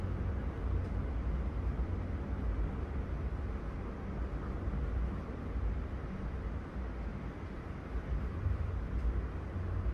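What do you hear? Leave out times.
Inside a light rail car: a steady low rumble with an even wash of running noise, the sound of the car's running gear and motors on the track.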